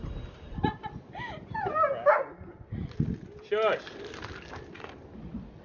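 A few short, high calls that bend up and down in pitch, the loudest about three and a half seconds in, dog-like yelps or excited vocal sounds. Between them come light metallic clinks and knocks as lug nuts and a wheel are handled on concrete.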